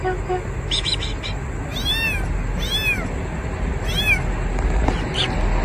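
A kitten mewing: one call at the start, then three short, high-pitched cries that rise and fall in pitch, a second or so apart.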